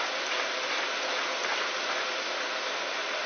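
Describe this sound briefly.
Top of a 6.0L Powerstroke fuel injector being unscrewed by hand.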